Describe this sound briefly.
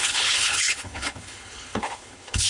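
The tip of a liquid glue bottle scratching along the edge of a paper envelope in quick short strokes.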